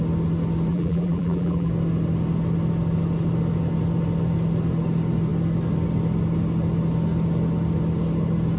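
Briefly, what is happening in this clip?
Boeing 777-200ER jet engines at climb power, heard from inside the cabin over the wing: a loud, steady drone with a strong low hum.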